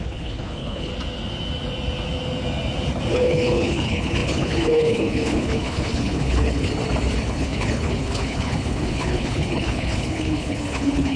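Electric tram passing close by: rumble of its wheels on the rails under a motor whine that slides slowly down in pitch, loudest about three and five seconds in.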